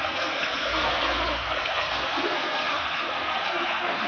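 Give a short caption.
Rain-swollen, muddy river in flood rushing past the bank: a steady, even roar of fast-moving water.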